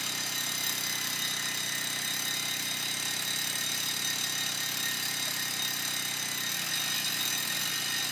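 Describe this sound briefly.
Electric drill running continuously, a steady motor whine that rises and falls slightly in pitch a few times.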